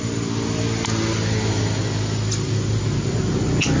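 Steady engine hum, slowly growing louder, with three short clicks spread through it.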